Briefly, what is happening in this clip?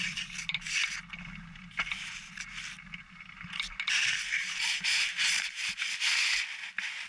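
Specialized single-speed bicycle's tyres rolling over a trail surface with steady scraping and crackling and a rattle from the frame, picked up by a camera mounted on the top tube.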